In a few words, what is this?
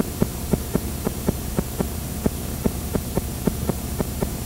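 tape noise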